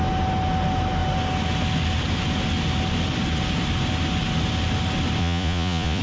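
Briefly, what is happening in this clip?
Gleaner S97 combine running under load while harvesting corn: a steady, loud engine and machinery noise with a constant whine.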